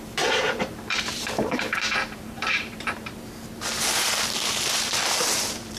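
A few sharp clicks and knocks of small objects handled on a desk, then plastic bubble wrap crinkling and rustling loudly from about halfway through as a wrapped package is handled.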